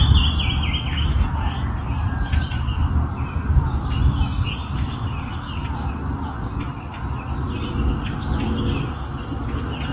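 Many small birds chirping and calling in the reeds, with a falling trill at the start, over a low steady rumble of wind on the microphone.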